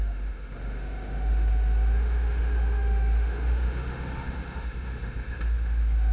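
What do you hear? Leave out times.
Rental kart's engine heard onboard over a heavy low rumble, its pitch rising and falling in several surges as it accelerates and backs off through the corners.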